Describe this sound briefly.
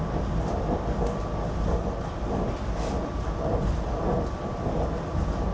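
Interior ride noise of a GE Silverliner IV electric multiple-unit commuter car running at speed. A steady low rumble of wheels on rail is broken by scattered sharp clacks, with a thin high whine running through much of it.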